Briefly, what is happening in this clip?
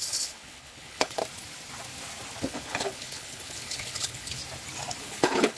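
Food frying and sizzling in a pan while it is stirred, with clinks of a utensil against the pan.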